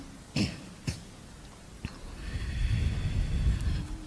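A man coughing or clearing his throat twice in quick succession into a close microphone, then a louder low rumbling noise on the microphone over the last second and a half.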